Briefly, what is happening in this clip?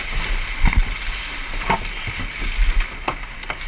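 Water rushing past a Musto Skiff's hull under sail, with wind on the microphone, heard as a steady hiss and low rumble.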